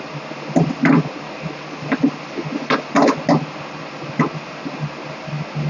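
A few faint, scattered clicks and small knocks, about seven of them, spread irregularly over a steady low hum.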